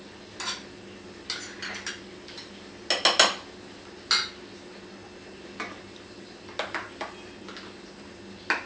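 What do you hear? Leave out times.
A utensil scraping and clinking against a nonstick pan in short, irregular bursts as a lump of butter is rubbed over its hot surface.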